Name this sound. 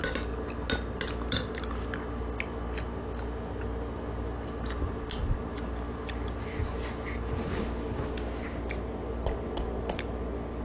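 chewing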